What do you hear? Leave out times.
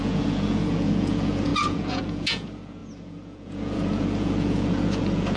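Komatsu D21P-7 bulldozer's diesel engine running at a steady idle.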